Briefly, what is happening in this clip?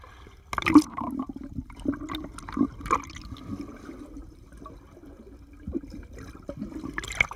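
Muffled underwater sound of a swimming pool heard through a submerged camera.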